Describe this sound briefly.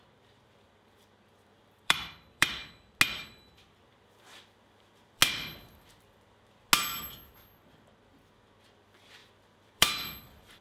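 Hand hammer striking hot steel on an anvil while the eye of a pickaxe head is forged, each blow with a short, high metallic ring. A few scattered blows come first.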